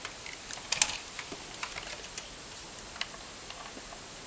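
Light clicks and taps of a computer motherboard and a cable being handled and plugged together, with a cluster of sharper clicks about a second in.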